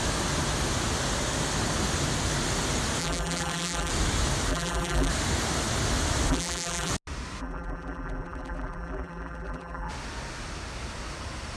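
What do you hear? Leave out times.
Steady rushing of a waterfall pouring down a rock wall.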